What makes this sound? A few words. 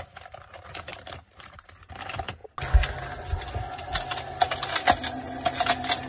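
toy vacuum cleaner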